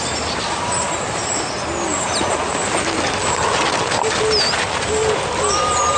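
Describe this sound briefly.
Small birds chirping.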